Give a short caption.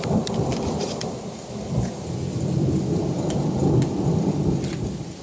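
Thunder from nearby lightning, two long rolls.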